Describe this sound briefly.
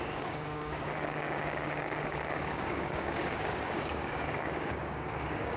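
Nikko Psycho Gyro RC stunt car's electric motors and wheels running over brick paving: a continuous rough hiss that rises and falls.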